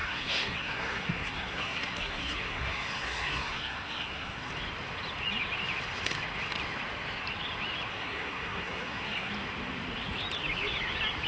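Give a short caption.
Outdoor ambience filled with a continuous chatter of many small birds chirping over a steady background hiss.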